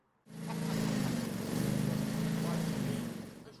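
A small engine running steadily, like a lawn mower, with a hissing noise over a low hum; it starts about half a second in and fades away near the end.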